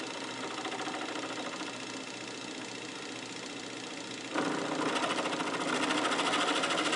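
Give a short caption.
Atlas 618 belt-driven bench lathe running, taking a turning cut along a steel test piece held in a collet: a test cut to check the lathe's bed level.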